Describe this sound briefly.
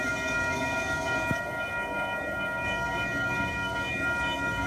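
Railroad grade-crossing bell ringing steadily with evenly repeated strikes, warning of an approaching train.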